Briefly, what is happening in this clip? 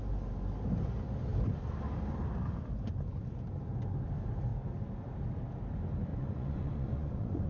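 A car pulling away and driving on.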